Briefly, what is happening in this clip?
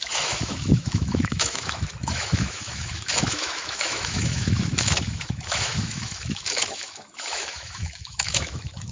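Water splashing and lapping at the side of a small boat, with wind rumbling in gusts on the microphone and a few sharp knocks.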